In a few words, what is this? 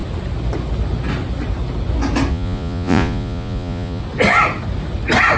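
rain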